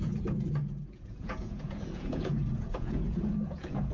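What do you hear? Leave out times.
Wind rumbling on the microphone of a small boat at sea, with water sloshing against the hull and scattered clicks and knocks of gear being handled on deck.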